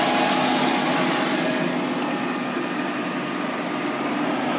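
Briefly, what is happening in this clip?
Outdoor telecom cabinet's air-conditioning unit and cooling fans running.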